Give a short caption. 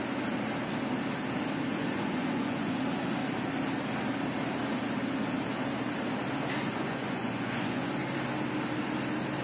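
Construction machinery engine running steadily with a constant low hum, the loudness barely changing.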